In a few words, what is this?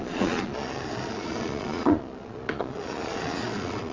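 hand plane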